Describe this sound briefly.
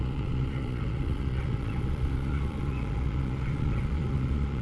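Steady low engine-like hum over a rumble.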